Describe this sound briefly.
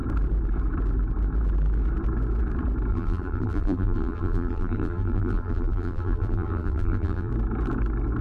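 Steady, loud riding noise from a bicycle ride: wind buffeting the camera microphone, with tyre rumble underneath.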